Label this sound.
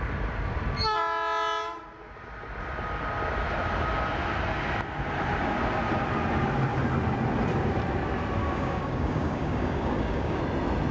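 freight train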